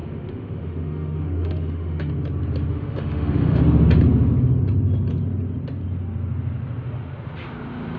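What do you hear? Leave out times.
Sharp clicks and metallic clinks as parts of a copier fuser unit are fitted by hand.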